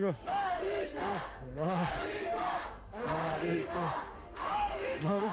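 A group of voices singing together in unison without instrumental backing, in long held notes broken into phrases with short pauses.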